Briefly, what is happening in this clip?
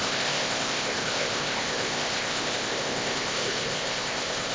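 Scrap metal shredder running as a car body is fed down its infeed chute: a steady, dense crashing noise with no single knocks standing out.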